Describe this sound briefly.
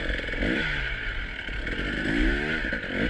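Single-cylinder two-stroke engine of a 2018 KTM EXC 300 TPI enduro bike, revving up and down over and over under riding load.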